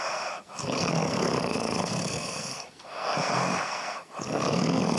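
Pomeranian snoring in its sleep: noisy breaths, each one to two seconds long, with short pauses between them, the last one loudest.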